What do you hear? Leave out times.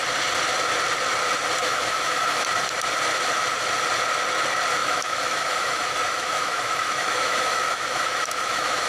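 Motorcycle running steadily along a road, its engine drone mixed with a rattling, clicking mechanical noise and a few sharp clicks.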